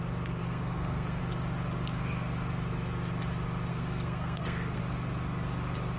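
A steady low mechanical hum that does not change, with a few faint small clicks over it.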